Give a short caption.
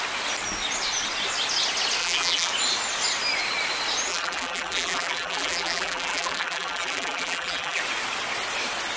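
Steady outdoor background hiss.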